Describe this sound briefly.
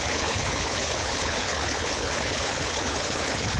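Small, shallow mountain stream flowing steadily over stones: a continuous rush of water.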